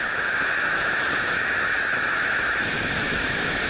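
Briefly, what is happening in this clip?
Loud, steady noise with a strong high band running through it.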